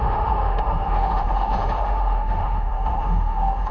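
500cc open-class outlaw kart engine running hard at racing speed, heard from the onboard camera as a loud, steady drone.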